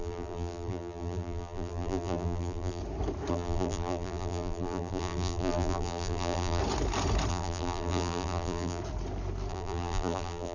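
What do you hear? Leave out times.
Inside a vehicle crawling over a rough, rutted dirt road: the engine runs at a steady low drone while the cabin rattles and jangles.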